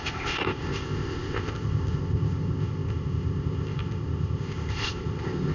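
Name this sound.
locking clamp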